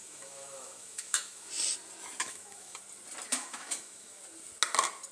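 Dosa cooking in a pan with a faint steady sizzle, broken by several sharp clinks and scrapes of metal against the pan, the loudest cluster a little after four and a half seconds in.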